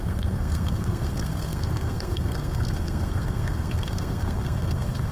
Soundscapes > Nature
flood stream 1 - black river - 01.16.26
A tiny stream formed from the river flowing past its bank sings with birds and wind.
river, stream, water, wind